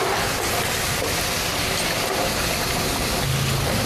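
Hot cooking oil sizzling steadily as beef liver pieces fry, with a few light clicks of a metal skimmer against a wire mesh draining basket.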